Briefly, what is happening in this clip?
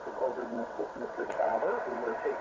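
A station announcer's voice coming from the Drake 2B receiver's loudspeaker, narrow and band-limited like AM radio, received on the broadcast band through the plug-in LF up-converter.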